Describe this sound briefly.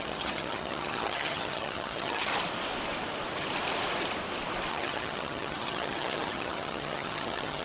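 Shallow mountain river running over stones, with a person wading across it.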